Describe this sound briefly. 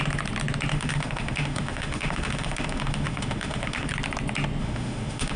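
Fast, continuous typing on a GMMK Pro mechanical keyboard built with a polycarbonate plate, Halu Halo switches and Cherry Taro keycaps: a dense run of keystroke clacks with a muted tone.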